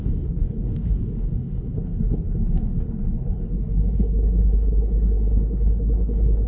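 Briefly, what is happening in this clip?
Car driving slowly.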